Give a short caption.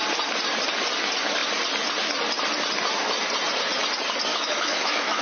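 Many people across the neighbourhood clapping and banging metal plates and utensils from balconies and rooftops: a dense, steady din of claps and clanks.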